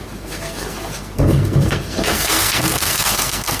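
A knock about one and a half seconds in, then a frying pan's hot oil crackling and sizzling, growing louder toward the end.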